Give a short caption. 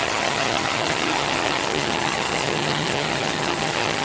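Braiding machines running together: a steady, dense mechanical clatter of bobbin carriers travelling round their tracks.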